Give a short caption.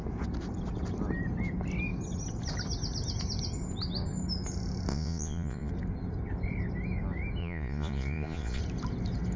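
Small songbirds chirping and singing, with two spells of rapid high trills, over a steady low background rumble.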